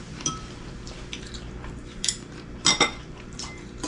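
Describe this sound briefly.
Tableware sounds of a meal: chopsticks clicking against ceramic and lacquered wooden bowls, and bowls knocking as they are lifted and set down on a wooden table.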